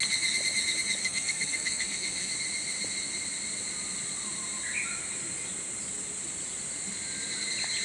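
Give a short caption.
Higurashi evening cicadas calling in a steady, high-pitched chorus at dusk.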